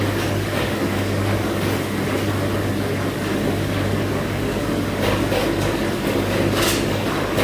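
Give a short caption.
Ipso WE165 35 lb commercial front-load washer running a wash with bed linen, its drum tumbling under a steady motor hum.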